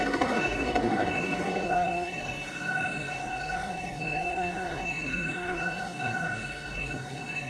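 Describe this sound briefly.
Electric scissor lift raising its platform: the hydraulic lift pump and motor give a steady high-pitched whine.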